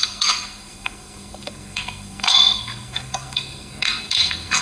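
Light, irregular clicks and taps of small parts being handled as a single lip seal is pushed by hand into the housing of a Brose e-bike motor's sprocket carrier assembly. About ten clicks, the loudest about halfway through.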